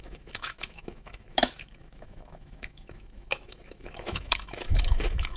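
Close-miked eating: chewing, with a spoon and a fork clinking and scraping on china plates. A sharp clink comes just under one and a half seconds in, and a louder clatter with dull knocks near the end as the fork digs into the salad plate.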